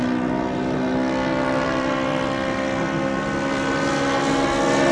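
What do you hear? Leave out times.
Engine and propeller of a Seagull Models Bücker Jungmeister radio-control model biplane in flight overhead, a steady drone whose pitch rises and falls as the plane passes and manoeuvres.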